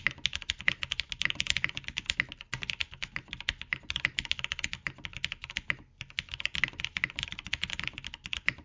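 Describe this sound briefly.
Steady fast typing on a FreeBird TKL mechanical keyboard, top-mounted with a POM plate and PBT keycaps, fitted with lubed and filmed Gateron Ink Black V2 linear switches. The keystrokes run as a dense, continuous clatter broken by a few brief pauses.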